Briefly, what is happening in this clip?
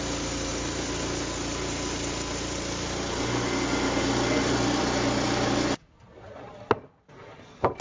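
Homemade band sawmill running steadily, its band blade sawing through a squared log, with a steady low drive hum under the cutting noise.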